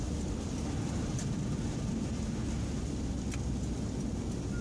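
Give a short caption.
Steady road noise from a car driving on a wet, slushy freeway: tyres hissing on the wet surface over a low engine and drivetrain hum, heard from inside the car.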